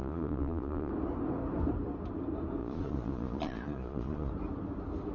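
Penang Hill funicular car running uphill on its rails: a steady rumble of the wheels and carriage.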